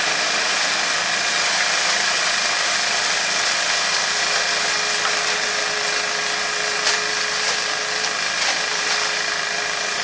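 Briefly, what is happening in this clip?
Excavator engine running steadily while the arm lifts a loaded bucket.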